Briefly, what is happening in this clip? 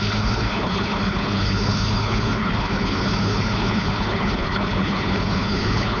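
Tracked feller buncher's diesel engine running steadily while the machine handles a felled tree with its felling head.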